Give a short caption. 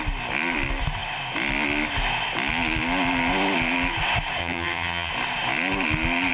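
Kawasaki KX450 motocross bike's single-cylinder four-stroke engine revving hard, its pitch sweeping up and falling back again and again as it accelerates, shifts and backs off the throttle, with several brief dips where the throttle is closed.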